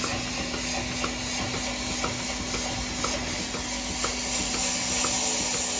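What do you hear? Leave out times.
Robotic milking machine running at a cow's udder: a steady hiss of vacuum air over a low steady hum.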